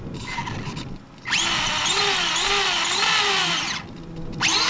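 The motor and drivetrain of a toy RC monster truck revving while the truck is held off the ground, its wheels spinning freely. A whine wavers up and down in pitch for about two seconds, stops, then starts again near the end with a rising pitch.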